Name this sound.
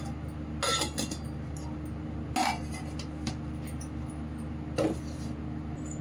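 spoon and bowl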